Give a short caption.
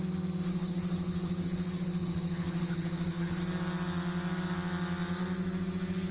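Q450 quadcopter's motors and propellers humming steadily, heard through the camera mounted on the drone, the pitch wavering only slightly.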